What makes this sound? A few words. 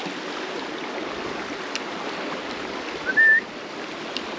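stream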